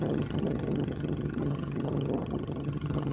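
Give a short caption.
Vehicle engine running steadily as it drives along, a continuous rumble with a faint steady whine above it.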